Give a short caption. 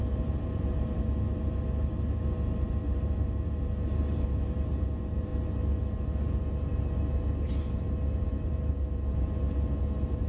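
Airbus A319 cabin noise in flight: the jet engines and the airflow make a steady, loud rumble.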